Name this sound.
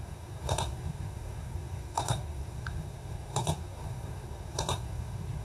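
computer mouse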